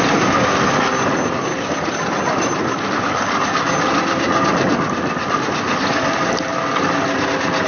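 Steady rumbling and rushing of a boat's engine running under way, mixed with wind and water noise, with faint steady whining tones in it.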